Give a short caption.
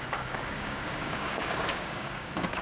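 Toyota 4Runner driving slowly through slushy snow and mud.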